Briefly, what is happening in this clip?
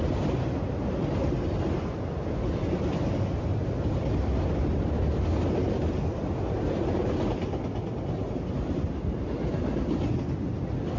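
A freight train of autorack cars rolling past close by: a loud, steady rumble and clatter of steel wheels on the rails.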